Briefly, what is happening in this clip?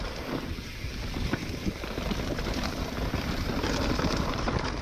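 Wind buffeting a GoPro on a YT mountain bike racing down a dirt enduro trail, with the tyres running over dirt and the bike rattling and knocking on bumps.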